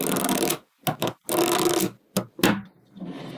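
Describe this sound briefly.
Small magnetic balls clicking sharply as they snap together, with a few longer rattling, crackling stretches as groups of balls are handled and pushed into place.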